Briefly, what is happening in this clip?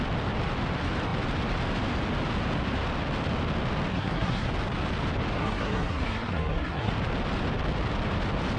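Steady, loud wind rush on an action camera's microphone on a moving motorbike at road speed, an even noise with no clear engine note standing out.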